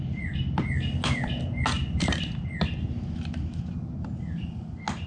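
Wood being split into kindling by hand: a series of sharp knocks, about five in the first three seconds and another near the end.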